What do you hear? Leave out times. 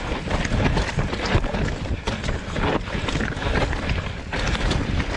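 Mountain bike rolling down a loose, rocky trail: tyres crunching over gravel and stones, with many small knocks and rattles from the bike, under wind buffeting the camera's microphone.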